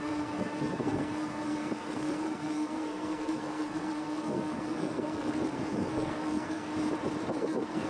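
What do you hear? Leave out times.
Steady rumble of wind on the microphone and road noise from a moving bicycle, with a constant low hum running through it.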